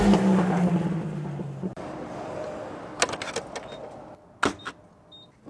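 A vehicle driving off along a dirt road, its sound falling slightly in pitch and fading away over the first few seconds, followed by a few sharp clicks.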